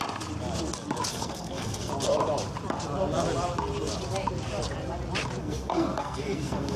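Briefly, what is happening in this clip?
Small rubber handball slapped by hand and smacking off the concrete wall and court, in irregular sharp knocks, with voices talking in the background.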